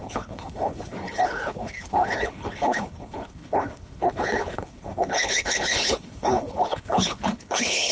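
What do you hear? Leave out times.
Pigs at a farrowing.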